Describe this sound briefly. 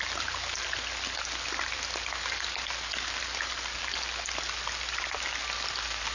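Rain falling on dry leaf litter: a steady hiss full of many small, scattered drop ticks, over a low steady hum.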